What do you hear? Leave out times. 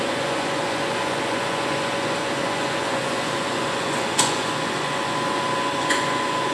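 A truck-mounted loader crane's machinery hums steadily, broken by a dozen or so short metallic clinks from the lifting chains being handled.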